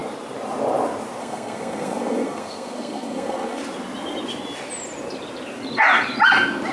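A dog barking twice in quick succession, two short sharp barks about five and a half seconds in, over a low steady outdoor background.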